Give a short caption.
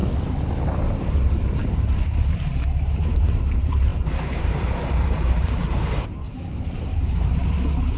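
Wind buffeting the microphone over the wash of the sea, with a steady low rumble throughout.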